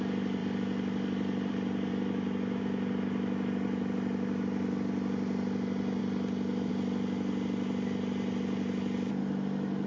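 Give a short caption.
An engine running steadily at an unchanging pitch, a continuous drone.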